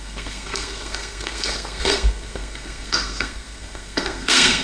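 Tissue paper rustling and crinkling as hands rummage through a gift box, with scattered light handling ticks and one sharp, louder crinkle about four and a half seconds in.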